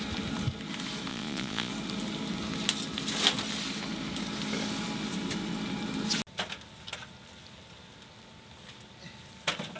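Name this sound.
machine hum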